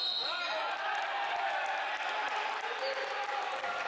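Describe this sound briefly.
Live sound of an indoor basketball game: the ball bouncing on the court amid the voices of players and spectators, echoing in a large gym.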